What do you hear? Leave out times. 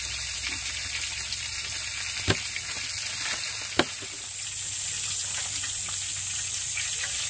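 Sliced meat sizzling in a grill pan over a portable gas stove as a steady hiss.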